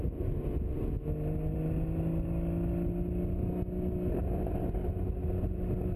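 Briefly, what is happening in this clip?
Porsche Boxster Spyder's 3.8-litre flat-six running on the move.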